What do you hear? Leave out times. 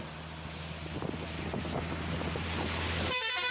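Road traffic passing close by.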